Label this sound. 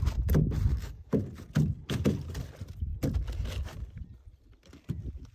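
boat floor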